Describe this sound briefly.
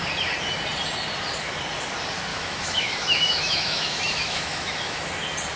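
Several wild songbirds chirping and singing at once, short calls and trills scattered over steady outdoor background noise with a low hum.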